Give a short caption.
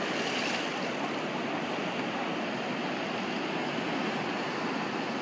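Steady wash of ocean surf and waves.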